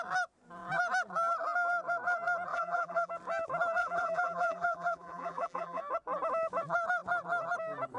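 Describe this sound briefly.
Canada goose honks and clucks, many calls overlapping in a rapid, steady chatter, from hunters blowing goose calls at approaching geese.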